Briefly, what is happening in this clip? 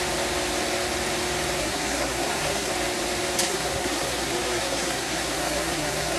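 Tilt-head stand mixer running at its lowest (stir) speed, mixing eggs into creamed butter and sugar: a steady, even motor hum.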